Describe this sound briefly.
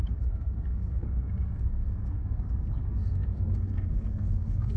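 Steady low rumble of a car driving, engine and road noise.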